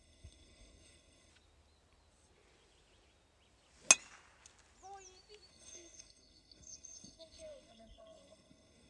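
A golf driver striking a teed ball: one sharp crack about four seconds in. Afterwards, faint birds chirp with quick falling notes.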